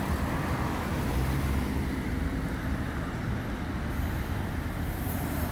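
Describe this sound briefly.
Road traffic at a roundabout with the low diesel rumble of a Scania Enviro400 double-decker bus coming round and pulling away.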